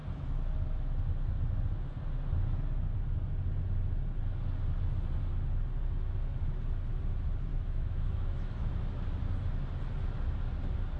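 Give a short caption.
Semi-truck's diesel engine running at low speed, heard from inside the cab as a steady low rumble.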